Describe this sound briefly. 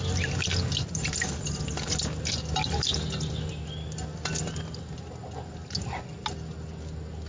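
Small water splashes and drips with scattered light clicks from white-breasted waterhens at their cage's water bowl and feed tray.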